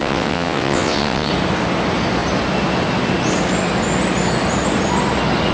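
Steady hiss of forest ambience with a few faint, short, high bird chirps: one about a second in and a brief run of them about three and a half seconds in.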